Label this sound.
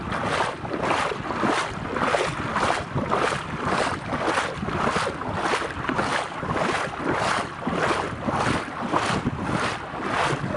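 water splashing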